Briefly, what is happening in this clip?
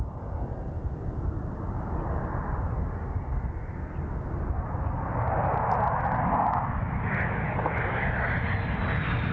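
Jet engine noise from EA-18G Growlers, with their twin turbofans running at takeoff power, heard as a loud, continuous roar.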